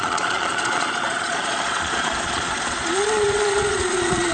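Electric blender running steadily as it grinds garlic and chillies. About three seconds in, a steady higher tone joins the motor noise and sags slightly near the end.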